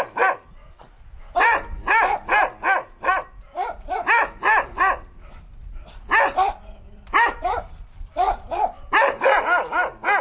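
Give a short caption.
Dog barking in rapid runs of several sharp barks, with short pauses between the runs.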